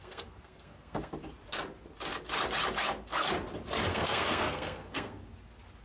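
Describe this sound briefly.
Sheet-metal furnace flue pipe and its flexible aluminium vent connector being twisted and worked by hand at the joint: irregular scrapes, creaks and short squeaks of metal rubbing on metal, coming in bursts.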